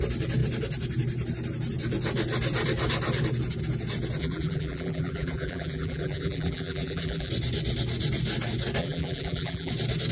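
Blue coloured pencil rubbing on drawing paper in quick back-and-forth shading strokes, faint and steady, laying in and evening out a light background tone.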